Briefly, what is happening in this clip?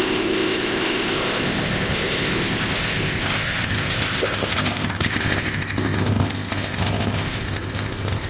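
Home-built Harley-Davidson chopper's V-twin revved hard in a burnout, its rear tyre spinning on the pavement.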